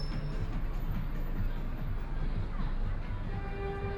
North Sichuan Road, Shanghai - on the road
Walking on the road, After driving an ambulance warning sound, Traffic Sound, Store noisy sound, Binaural recording, Zoom H6+ Soundman OKM II
Shanghai, China, 23 November 2013